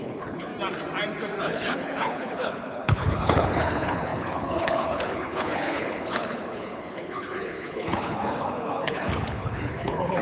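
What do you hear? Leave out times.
Voices echoing in a large sports hall, broken by sudden thuds of a cricket ball bouncing on the hard floor and being caught.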